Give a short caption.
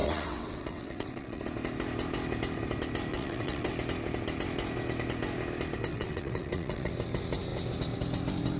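Husqvarna 3120XP big-bore two-stroke chainsaw idling steadily with a rapid pulsing beat.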